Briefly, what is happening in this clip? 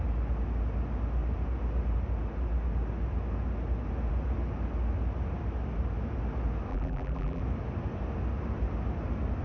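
Airliner cabin noise in flight: a steady deep rumble with a rushing hiss of engines and airflow over the fuselage, unchanging throughout.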